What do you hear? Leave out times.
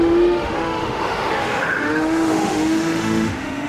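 BMW E36 M3 rally car's straight-six engine revving hard, its pitch climbing and dropping again and again through gear changes. Its tyres squeal in several short spells.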